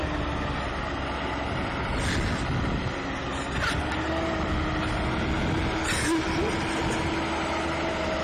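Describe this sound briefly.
Deutz-Fahr Agrotron tractor engine working hard, hauling a heavily loaded forage wagon up a silage clamp.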